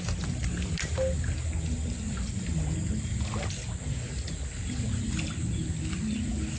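A lure being cast and worked across the surface of a canal: a single sharp click about a second in, then faint water noise over a low steady rumble.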